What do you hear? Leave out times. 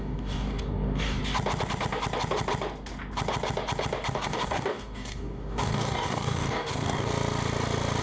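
VFC VR16 Avalon airsoft electric rifle firing rapid trigger pulls on semi-auto, first in stock form.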